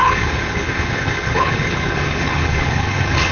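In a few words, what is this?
cat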